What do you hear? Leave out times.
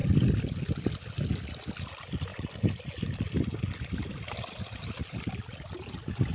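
Muddy water trickling and flowing, with irregular splashing and sloshing as hands and an arm dig into a shallow flooded hole.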